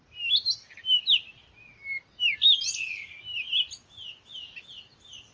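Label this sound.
songbird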